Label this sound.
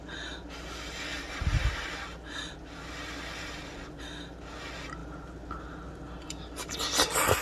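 eating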